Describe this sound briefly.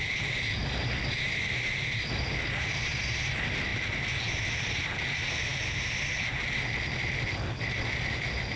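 Constant rush of wind and water as a water skier is towed at high speed behind a boat, heard from a camera on the skier. The noise holds steady.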